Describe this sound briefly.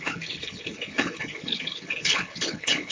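Potatoes frying in hot oil in a pressure-cooker pot, sizzling, while a metal spoon stirs and turns them, clinking and scraping against the pot.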